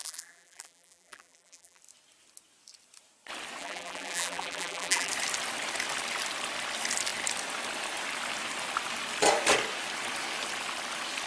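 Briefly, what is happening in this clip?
Carrot halwa cooking in a metal kadai.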